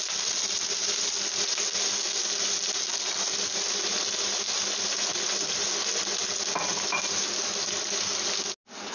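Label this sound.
frying food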